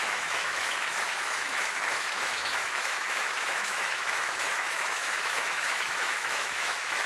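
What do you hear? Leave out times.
Audience applauding continuously.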